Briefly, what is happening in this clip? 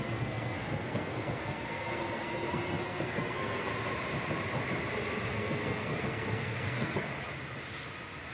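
São Paulo Metro electric train pulling away and accelerating.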